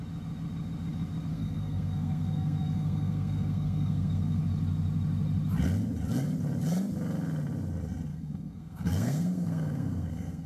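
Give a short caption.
Turbocharged Infiniti Q45 V8, fitted with a GT45 turbo, idling with a low, even pulse.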